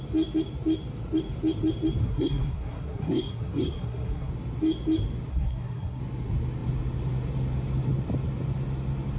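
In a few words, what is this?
car horn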